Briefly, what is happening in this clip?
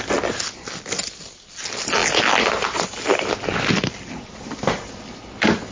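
Black rubber gloves being pulled onto the hands: irregular crinkling and rubbery rustling.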